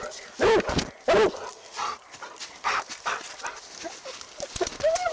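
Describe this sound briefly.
English bluetick coonhound barking treed: a run of loud, short chop barks.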